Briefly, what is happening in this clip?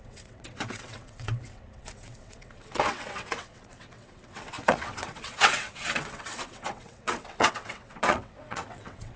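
Trading cards and their packaging being handled: irregular rustling with scattered clicks and taps.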